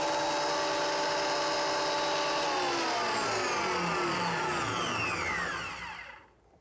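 Metabo DH330 thickness planer's universal motor and cutter head running at full speed, then switched off about two and a half seconds in and winding down, its whine falling steadily in pitch over about four seconds until it stops.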